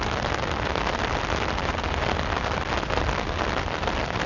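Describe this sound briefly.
Steady rain falling on an umbrella overhead and on the water around it, an even, unbroken hiss with a low rumble beneath.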